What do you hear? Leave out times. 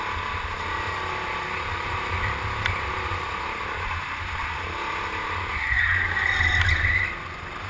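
Go-kart running at racing speed under the onboard camera, its engine note rising and falling through the corners.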